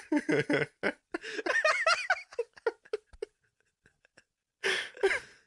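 Men laughing in short, choppy bursts, then a pause and a brief breathy laugh near the end.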